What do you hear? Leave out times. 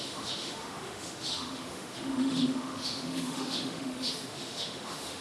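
Small birds chirping in short high notes again and again over steady outdoor background noise.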